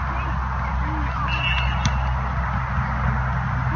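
Outdoor sports-field ambience: faint, distant shouts from players over a steady low rumble, with a short, faint high tone about halfway through.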